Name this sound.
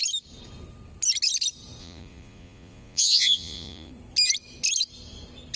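lovebird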